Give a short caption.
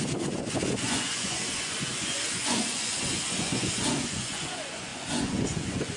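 Loud hiss of steam from No.85 Merlin, a three-cylinder compound 4-4-0 steam locomotive, as it pulls away with steam escaping around its cylinders.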